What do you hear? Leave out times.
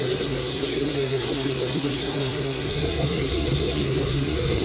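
Steady rush of air over a glider's canopy in gliding flight, heard from inside the cockpit: an even, unbroken noise with no engine.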